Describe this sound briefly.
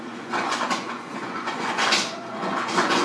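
Ice cubes being taken from a refrigerator.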